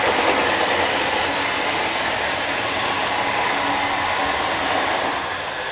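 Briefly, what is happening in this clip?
HO-scale model trains running on the layout's track.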